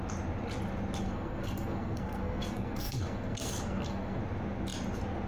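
Spoon and fork clicking and scraping against a metal tray, a dozen or so scattered sharp clicks over a steady low hum.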